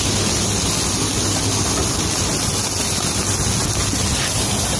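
Lamb chops sizzling on a charcoal grill: a steady hiss with a few faint pops.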